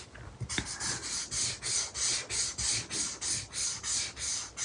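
Promarker alcohol marker nib rubbing on paper in quick back-and-forth colouring strokes, about three a second, starting about a second in.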